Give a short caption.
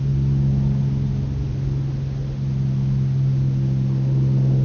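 A steady low hum of several held tones with a faint hiss over it.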